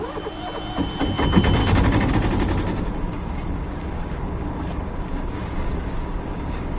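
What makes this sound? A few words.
winch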